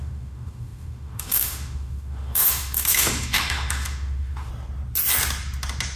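Hands working cables and small fittings on an e-bike frame: several short scraping, rustling bursts, the busiest stretch a little past the middle, over a steady low hum.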